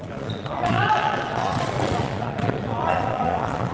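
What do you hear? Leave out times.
A basketball being dribbled and played on an indoor court, repeated thuds echoing in a large sports hall, with players' voices calling out and a few short high squeaks.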